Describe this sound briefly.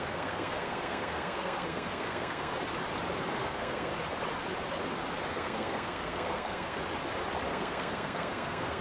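Steady rushing of running water, like a waterfall or stream, an even hiss with no changes.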